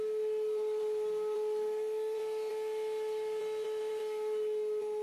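Handheld cordless dust mite vacuum cleaner's motor running with a steady high whine, then switched off near the end, its pitch falling as it spins down.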